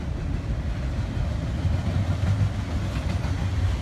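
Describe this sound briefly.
Double-stack container cars of a BNSF freight train rolling past: a steady low rumble with wheels clattering over the rails.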